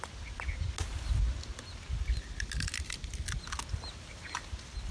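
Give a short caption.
Eggs being cracked against the rim of a bowl and dropped into batter: a few sharp taps and clicks.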